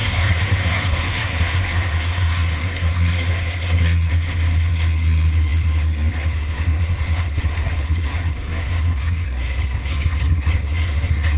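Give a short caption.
A MINI driving at road speed on a winding road, heard from a camera on its bonnet.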